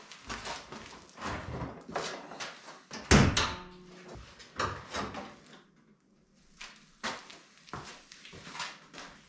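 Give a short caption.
Knocks, clunks and rattles of car body parts being pulled off a Nissan Skyline R33's front end by hand, with tools clattering.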